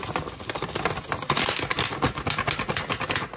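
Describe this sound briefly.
Crinkling and rustling of something being handled, in irregular bursts with short pauses.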